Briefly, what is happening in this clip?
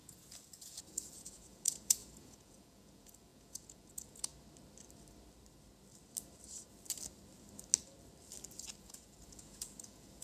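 Scattered small clicks and taps, with a little rustling, as a replacement laptop LCD panel is handled and its display ribbon-cable connector is pressed into its socket.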